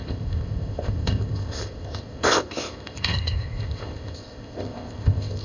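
A person eating ramen: noodles slurped in short noisy bursts, the loudest about two and a half seconds in, with chewing and light clicks of chopsticks and a ceramic spoon in the bowl.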